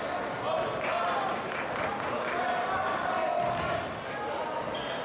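Basketball bouncing on a hardwood court as it is dribbled, a run of short knocks, over the chatter of spectators in a large gym.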